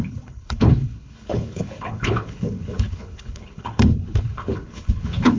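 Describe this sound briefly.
Handling noises in an aluminium dinghy: irregular knocks, thumps and scrapes as mud crabs and a wire-framed mesh crab pot are moved about on the deck.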